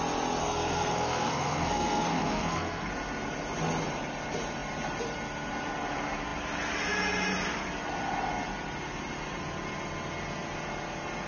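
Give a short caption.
Richpeace single-head quilting machine running, its needle head stitching through the quilt as the carriage moves.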